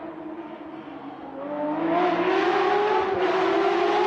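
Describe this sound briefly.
Porsche 911 rally car's flat-six engine revving hard under acceleration.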